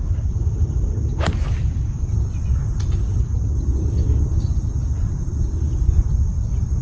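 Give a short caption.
A golf club striking the ball on a tee shot.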